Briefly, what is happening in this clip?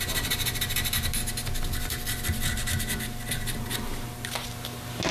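Small steel parts handled at a bench vise: scattered sharp clicks and taps.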